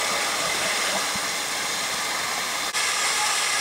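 Steady rushing hiss of waterfalls splashing into a lazy river, with a brief break about three seconds in, after which it is a little louder.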